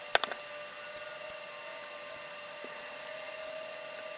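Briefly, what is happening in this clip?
A hand squishing and mixing lumpy pancake batter in a plastic mixing bowl.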